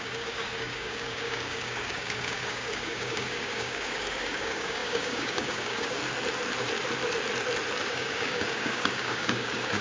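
HO scale model steam locomotive running past, its motor and gears whirring with a steady whine, pulling a train of model boxcars. Sharp clicks from the wheels rolling over the track come in the second half.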